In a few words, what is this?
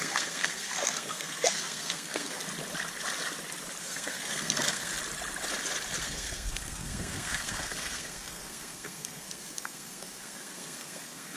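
water splashing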